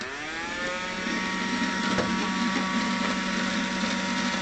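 Cheap battery-powered robot vacuum switched on: its motor whine rises over about a second and then runs steady, with a couple of light clicks.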